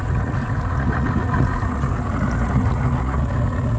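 Small boat's outboard motor idling with a steady low hum.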